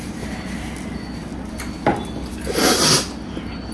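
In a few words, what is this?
breath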